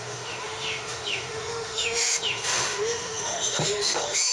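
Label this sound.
parrot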